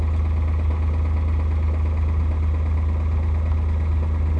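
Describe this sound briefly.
Side-by-side utility vehicle's engine running steadily, a loud even low drone.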